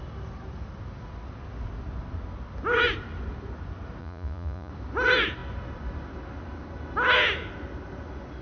Wasteland, Anderlecht, Belgien - Echos in a Wasteland in Anderlecht
Talking to the red-brick walls: Echoes in a wild field with wedding noises in the distance
Anderlecht, Belgium, 15 October 2016, 16:49